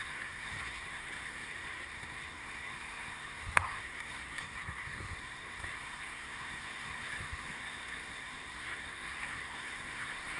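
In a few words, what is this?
water splashing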